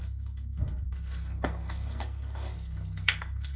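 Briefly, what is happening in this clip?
Mechanical clicks and clacks of a Howa Type 89 rifle replica being handled through a tactical reload, magazine out and magazine in: a handful of sharp knocks.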